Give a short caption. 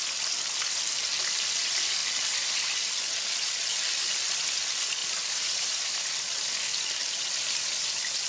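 Battered chicken legs deep-frying in hot oil.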